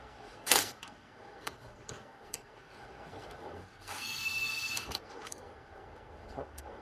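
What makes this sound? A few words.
electric motor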